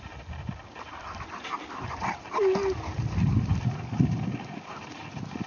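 Dogs panting and breathing hard as they play, in irregular bursts, with one short whine a little under two and a half seconds in.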